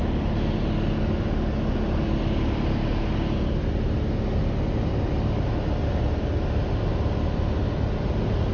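Cessna 182's piston engine and propeller droning steadily in flight, heard from inside the cabin, with a few fixed low tones over an even roar.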